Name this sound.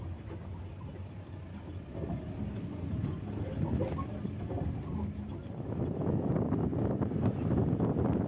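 vehicle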